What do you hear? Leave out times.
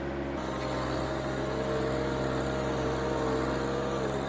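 John Deere 1025R compact tractor's three-cylinder diesel running steadily as its front loader scrapes and dumps dirt, with a few sharp knocks along the way.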